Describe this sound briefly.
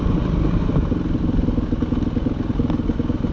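Dirt bike engine running under the rider.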